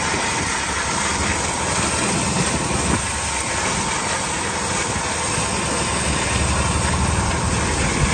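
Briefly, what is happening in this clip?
A sponge-fishing boat's engine running steadily under way, a low rumble with a faint steady tone above it and an even hiss over the top.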